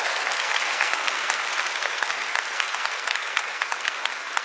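Audience applauding, a dense patter of many hands clapping that swells in, holds steady and slowly fades toward the end.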